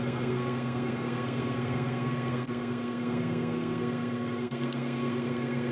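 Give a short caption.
Steady droning hum of a shop furnace running.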